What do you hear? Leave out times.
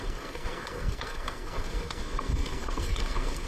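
Mountain bike ridden over rough trail: a continuous rattle of many small knocks and clatters from the bike and tyres on rough ground.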